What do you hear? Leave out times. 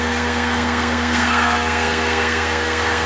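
Electric motor of a combination woodworking machine (planer-jointer) starting up: a low hum.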